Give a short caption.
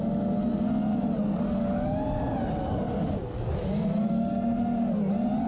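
Armattan Rooster FPV quadcopter's brushless motors and propellers whining, heard close from its onboard GoPro with rushing wind.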